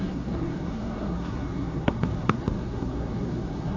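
Hot water being poured from a small cup into the water bath of a crock pot: a faint, quiet trickle, with a few small drips about two seconds in.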